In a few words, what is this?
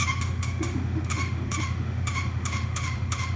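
squeaky toy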